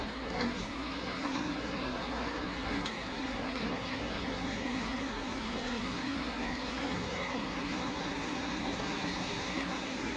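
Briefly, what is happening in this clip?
Caterpillar E120B hydraulic excavator's diesel engine running steadily as it digs rock and loads a dump truck, a constant drone that wavers a few times, with a few short knocks of rock and dirt.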